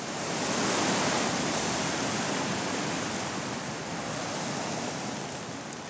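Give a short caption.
Ocean surf.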